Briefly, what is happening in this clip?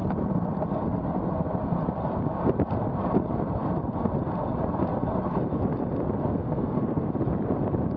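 Steady, loud rush of wind on a bicycle-mounted camera's microphone during a fast road-bike descent at about 43 km/h, with a few faint clicks.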